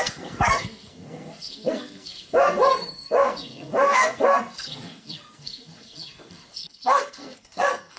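A dog barking repeatedly in short, loud barks in irregular groups, stopping about seven and a half seconds in.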